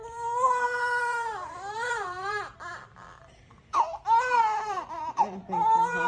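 Newborn baby crying: two long, high-pitched cries, the first wavering up and down near its end, the second starting about four seconds in.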